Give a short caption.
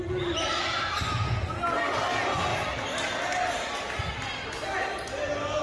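Volleyball being served and struck several times in a gym, with sharp smacks of the ball and short high squeaks of sneakers on the hardwood floor.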